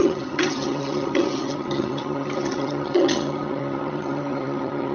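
A steel ladle stirs milk and custard in a stainless steel saucepan, scraping and clinking against the pan. A sharp metal clink comes about three seconds in as the ladle is left resting in the pan. An induction cooktop hums steadily underneath.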